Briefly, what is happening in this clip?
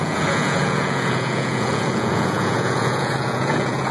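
Several demolition derby cars' engines running and revving together, a continuous mix of engine noise.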